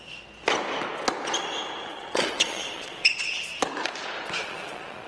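Several sharp tennis-ball knocks and brief high sneaker squeaks on an indoor hard court, each knock followed by a short echo in the hall.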